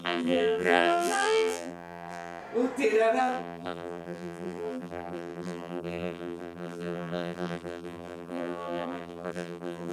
Frohnhausen, Essen, Deutschland - zum postreiter
zum postreiter, wiesbadener str. 53, 45145 essen
Essen, Germany, May 2010